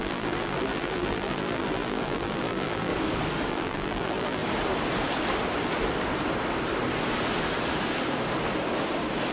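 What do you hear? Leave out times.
Steady rush of breaking surf and rough sea, with wind on the microphone.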